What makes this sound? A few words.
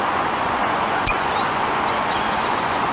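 bird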